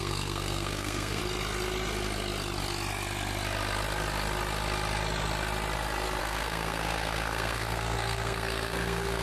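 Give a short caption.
Swaraj 744 XT tractor's three-cylinder diesel engine running steadily under heavy load while pulling a trolley fully loaded with earth.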